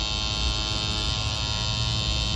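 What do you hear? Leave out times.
Tattoo machine buzzing steadily as its needle works ink into skin.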